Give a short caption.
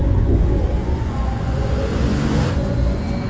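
City street traffic: a steady low rumble of vehicle engines running on the road.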